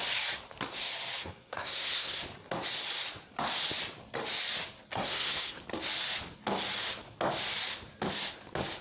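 Broom sweeping a concrete shop floor in brisk, repeated scraping strokes, about two a second.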